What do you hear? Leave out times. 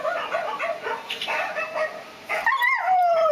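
Dog giving a quick run of short yipping calls.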